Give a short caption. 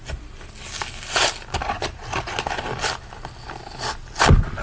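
Cardboard and plastic toy packaging being torn open and handled by hand: irregular tearing, crinkling and rustling. A sharp knock.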